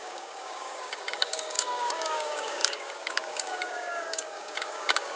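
Scattered light clicks and taps as a hand screwdriver and wooden shelves are worked inside a wooden cabinet, the sharpest about two and a half seconds in and near the end. A faint tone slowly falls in pitch in the background.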